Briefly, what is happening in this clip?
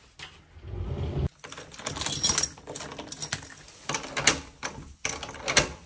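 A bunch of keys jangling and a door lock clicking.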